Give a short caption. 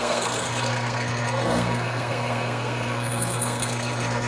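Small metal lathe running steadily while a drill bit fed from the tailstock bores the pilot hole through a stainless steel muzzle brake.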